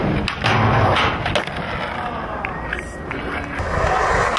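Skateboard clacks and landings: several sharp board impacts in the first second and a half, then wheels rolling on pavement, with another clack near the end.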